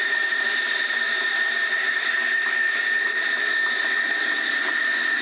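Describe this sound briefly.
F-14 Tomcat's twin jet engines running at taxi power as the fighter rolls past, a steady rushing noise with a high whine held on one pitch.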